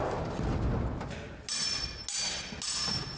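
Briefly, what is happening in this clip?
Swords clashing in a staged fight: a string of sharp metallic clangs, several of them ringing with a high tone.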